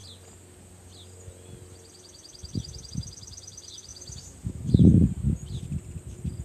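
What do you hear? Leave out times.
Sparrows giving short, scattered chirps, over a steady high-pitched insect drone.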